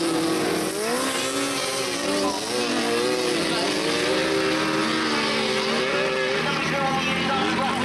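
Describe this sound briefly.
Several grasstrack sidecar outfits' motorcycle engines racing, their pitches rising and falling together as they accelerate and shut off through the bends.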